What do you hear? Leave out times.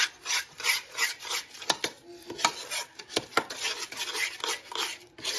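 Metal spoon stirring and scraping a thick yogurt-and-spice marinade around a non-stick pot, in fast irregular strokes against the pan's sides and bottom.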